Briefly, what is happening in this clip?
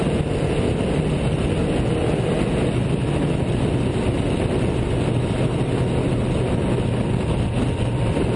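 Riley 12/4 Special's four-cylinder engine running hard at racing speed, heard from on board over a steady rush of wind noise.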